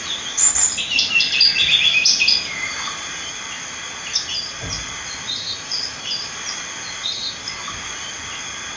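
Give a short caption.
A songbird singing.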